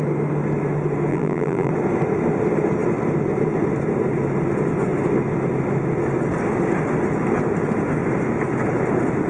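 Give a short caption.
Boeing 777-200's General Electric GE90 turbofan heard from inside the cabin during the landing rollout, with thrust reversers deployed.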